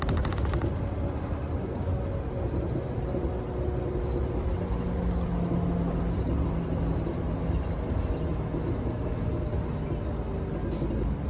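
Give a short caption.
Tokyu city bus under way, heard from inside the cabin: steady engine and road rumble, with the engine note drifting slowly up and down in pitch. A few brief hissing noises come through.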